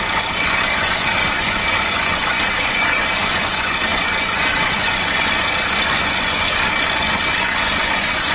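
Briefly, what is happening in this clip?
Borewell drilling rig running as it drills: a steady mechanical drone with a rattle and a strong hiss, unchanging throughout.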